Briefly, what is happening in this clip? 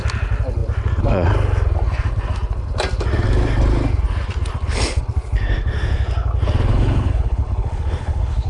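Honda CT125 Trail's small single-cylinder engine idling with a steady low hum.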